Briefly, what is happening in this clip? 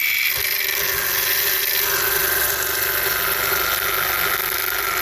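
Miniature electric carpet-scrubbing machine running over a foam-soaked rug.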